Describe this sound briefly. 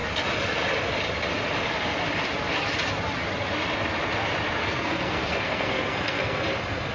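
Eicher box truck driving in tight circles, its engine running and its tyres grinding over dirt and gravel under a steady loud rush of noise.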